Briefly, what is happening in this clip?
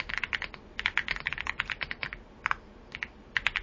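Steady typing on a Leobog Hi75 mechanical keyboard fitted with "Cowbell" frankenswitches: Holy Panda stems in Zifriend Panda Silent housings. A dense run of key clacks, broken by a few brief pauses.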